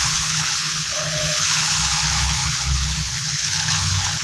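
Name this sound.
frying pan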